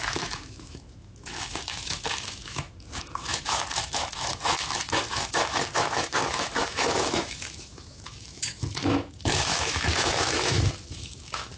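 Plastic mailer bag crinkling and rustling as it is cut open with scissors and handled, a dense run of irregular crackles with brief pauses.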